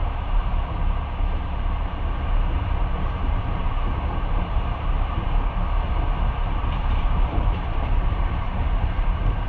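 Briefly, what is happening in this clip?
Passenger train running, heard from inside the carriage: a steady low rumble with wheel and rail noise.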